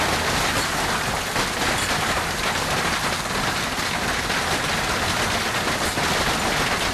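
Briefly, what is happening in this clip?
Heavy hail pelting a swimming pool, a patio and a yard: a loud, dense clatter of countless hailstones striking.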